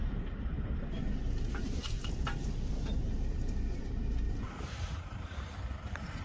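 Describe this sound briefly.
4x4 pickup trucks driving slowly over a rough desert track: a low engine rumble under wind buffeting the microphone.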